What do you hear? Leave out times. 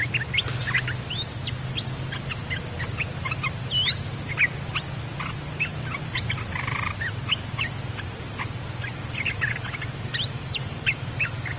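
Olive-winged bulbuls calling.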